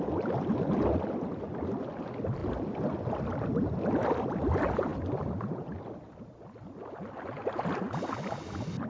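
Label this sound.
bubbling water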